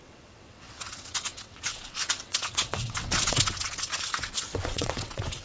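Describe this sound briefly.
A cat dashing and scrabbling over a quilted fleece rug after a toy mouse on a string.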